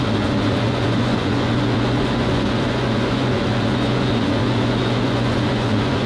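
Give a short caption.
Steady hum and hiss of room ventilation running, an even noise with a constant low hum underneath.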